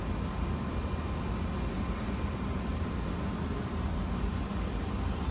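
Steady low hum and rumble inside a JR West 103 series electric train car standing at a platform with its doors open.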